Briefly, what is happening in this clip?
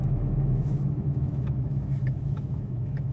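Car engine running in gear, a steady low drone heard from inside the cabin, with faint irregular clicks over it. This is the rpm-linked rubbing click that the owner likens to a fan hitting something: it is there with the clutch engaged and goes away with the clutch pressed.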